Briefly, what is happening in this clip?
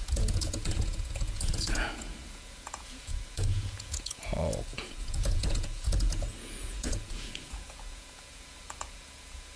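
Computer keyboard typing: irregular bursts of keystrokes and clicks, with low thumps.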